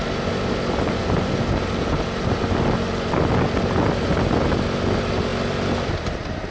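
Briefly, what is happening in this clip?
BMW F800GS parallel-twin engine running under way, its pitch rising and falling with the throttle, over a steady rush of wind and road noise.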